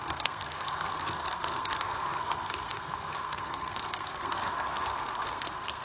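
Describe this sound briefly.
Model train freight cars rolling past on the track, their wheels clicking rapidly and unevenly over the rail joints, with a steady whine underneath.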